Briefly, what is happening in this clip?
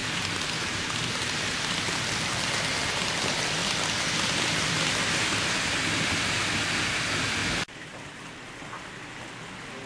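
N-gauge model of a JR West 221 series train running on the layout's track: a steady rushing noise of wheels and motor that swells and fades as the train passes.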